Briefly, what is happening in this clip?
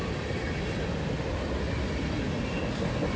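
Freight cars rolling past at speed: a steady rumble and clatter of steel wheels on rail, with brief high wheel squeals now and then on the curve.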